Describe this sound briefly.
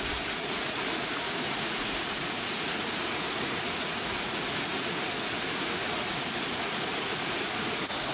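Waterfall rushing, a loud, steady, unbroken hiss of falling water.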